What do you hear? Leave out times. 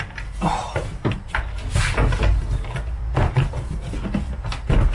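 Plastic engine cover of a Ford Focus 1.6 diesel being tugged off its stiff rubber mounts: rustling and scraping with a string of knocks.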